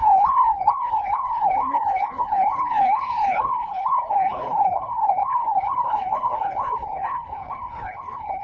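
Emergency vehicle siren sounding a fast wail, its pitch sweeping up and down about two and a half times a second, loud and continuous.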